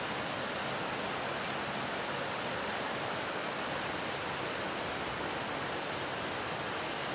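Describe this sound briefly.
Whitewater of the Roaring River rushing and cascading over boulders at the Alluvial Fan waterfall.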